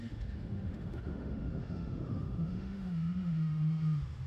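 Competition hatchback's engine running hard as the car races across a dusty stubble field, its pitch dropping and climbing again several times.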